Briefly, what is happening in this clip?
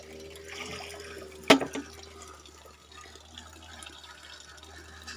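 Bamboo water knocker (pancurendang): water trickles steadily into a pivoted bamboo tube, which tips over when full and strikes the bamboo log beneath with a sharp knock.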